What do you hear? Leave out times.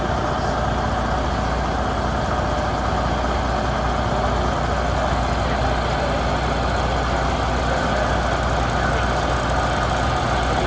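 Diesel engine of a semi truck running steadily at low speed close by, a constant low rumble, with scattered voices.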